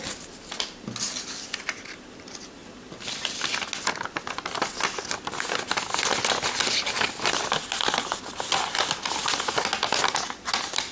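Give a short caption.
Origami paper being folded and creased by hand: crisp crinkling and rustling with short scrapes of the sheet.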